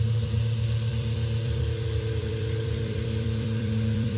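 Festool random-orbit sander running steadily, its pad scrubbing across wood strips in a rough sanding pass: an even motor hum with a hiss of abrasive on wood.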